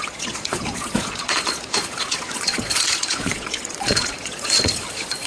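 Bare pear-tree twigs and branches being handled, giving an irregular series of sharp clicks, snaps and rustles, busiest in the first half.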